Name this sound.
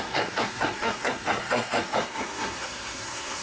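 steam locomotive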